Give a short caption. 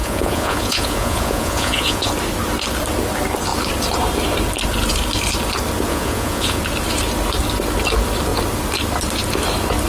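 Close-up chewing and biting of braised pork spare ribs, meat pulled off the bone by mouth, with irregular sharp wet mouth clicks and smacks, a few louder than the rest.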